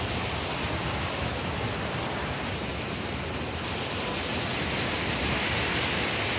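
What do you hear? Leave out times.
Steady outdoor noise of wind on the microphone and ocean surf: an even hiss that swells and eases slowly.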